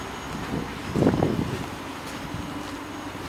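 Audi A1 1.4 TFSI idling quietly with a low, steady hum, and a short louder noise about a second in.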